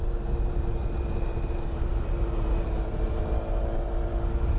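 Motorcycle cruising at road speed: a heavy rumble of wind on the microphone with a steady engine hum underneath.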